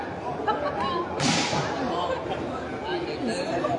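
A volleyball struck hard once, about one and a half seconds in: a single sharp smack with a short echo off the shed roof, over the crowd's steady chatter.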